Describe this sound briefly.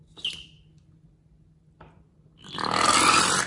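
A liquid-filled rubber balloon being squeezed.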